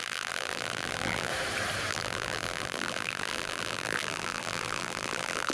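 Steady rush of shallow flowing water, with a few short splashes and clicks from hands working in the water, about four seconds in and again near the end.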